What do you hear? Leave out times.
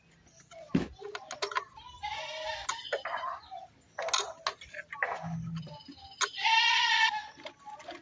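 Scattered small clicks and metallic taps of a spanner and fingers working at the fittings of an automatic gearbox's neutral/gear selector switch.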